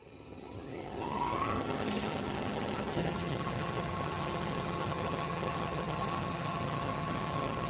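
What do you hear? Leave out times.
A click.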